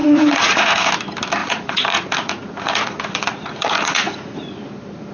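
Crinkling and rustling of small packaging, with quick sharp clicks, as a small toy piece is unwrapped by hand; the handling stops a little before four and a half seconds in.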